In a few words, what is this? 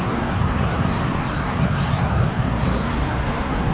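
birds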